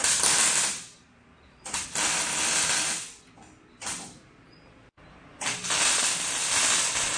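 MIG welder arc crackling and hissing in four bursts: two of a second or so, a brief one, and a longer run of about three seconds near the end. These are test welds on a piece of square steel tubing, laid to check freshly adjusted welder settings.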